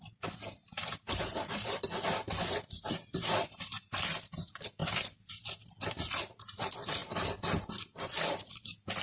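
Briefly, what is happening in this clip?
A hand kneading soft, freshly oiled yeast dough in a glass bowl.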